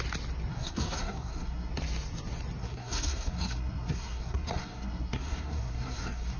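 Cardboard LP record jackets being flipped through one after another, scraping and slapping against each other in irregular taps, over a steady low hum.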